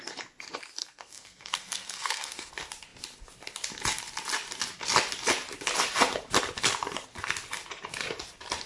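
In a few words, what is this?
card pack wrapper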